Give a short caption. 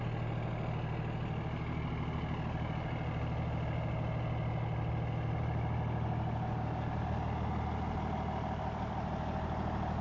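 Kenworth T600 semi truck's Cummins N14 14-litre inline-six diesel idling steadily.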